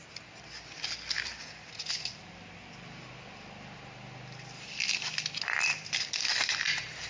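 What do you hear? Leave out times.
Plastic candy packaging being opened by hand: a scatter of sharp plastic clicks and snaps as a ball-shaped plastic container is twisted and pried apart, with crinkling and tearing as a seal is peeled off a plastic candy case.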